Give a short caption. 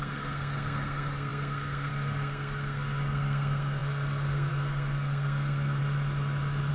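Small boat's motor running at a steady speed, a constant low hum with no change in pitch. A few brief knocks come through it.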